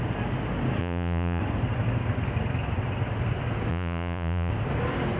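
Steady rumble of street traffic.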